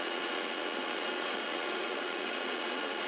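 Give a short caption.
Motor-driven cutter on a rose engine lathe running steadily while cutting the workpiece, an even, unchanging whine with cutting noise.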